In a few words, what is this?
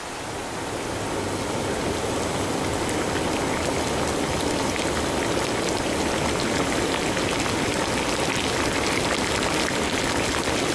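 river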